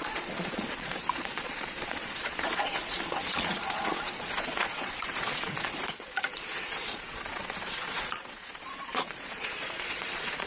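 A man chewing and smacking his lips while eating rice and pork by hand, with a sharp wet mouth click every second or two.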